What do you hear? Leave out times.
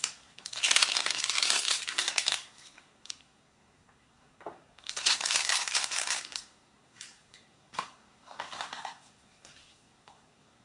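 Crinkly packaging wrapper being crumpled and handled in irregular bursts.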